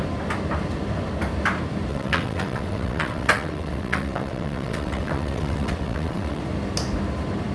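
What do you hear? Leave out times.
Indesit IDC8T3 condenser tumble dryer running: a steady hum from the motor and turning drum.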